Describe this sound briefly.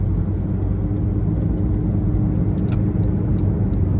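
Steady low rumble of a car on the move: engine and tyre noise from the road.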